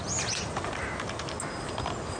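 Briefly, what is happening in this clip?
A Steller's jay picking through peanuts in a stainless-steel bowl: irregular sharp clicks and knocks of shells against the bowl.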